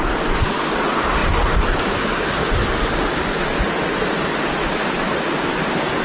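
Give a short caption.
Steady rush of a mountain stream's flowing water.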